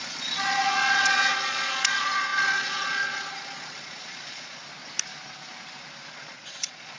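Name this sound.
train horn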